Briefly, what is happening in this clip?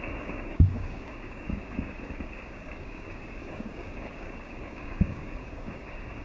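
Steady rain hiss.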